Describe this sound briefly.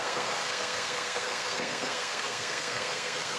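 Chopped onions frying in hot mustard oil in a metal kadhai, a steady sizzle.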